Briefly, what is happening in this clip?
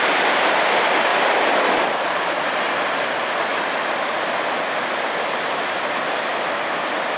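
Steady rush of large ocean waves breaking.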